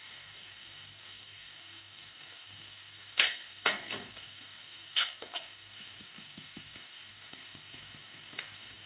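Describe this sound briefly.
Beef patties sizzling steadily in a frying pan.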